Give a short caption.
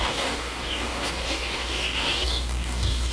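Songbirds chirping outdoors in short repeated calls.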